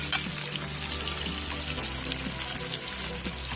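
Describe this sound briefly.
Sliced onions hitting hot oil in a cast-iron wok and sizzling steadily as they fry, the sizzle starting suddenly as they are tipped in. A metal slotted spoon stirring them gives a few sharp knocks and scrapes against the pan.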